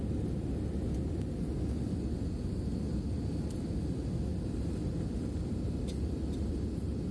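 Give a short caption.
Steady low rumble of jet engines and rushing air heard inside a jet airliner's cabin on its approach to land.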